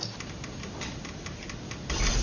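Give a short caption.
A run of light clicks and taps.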